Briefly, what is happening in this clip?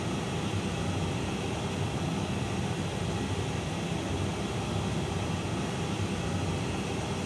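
Steady test noise, an even hiss spread from the low bass to the top, played through a JBL SRX815 and SRX828SP PA system for a Smaart acoustic measurement.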